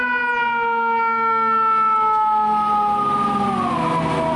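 A fire engine's mechanical siren, wound up just before and now coasting slowly down in pitch, dropping further about four seconds in. The low rumble of the truck's diesel engine runs beneath it as the rig pulls out.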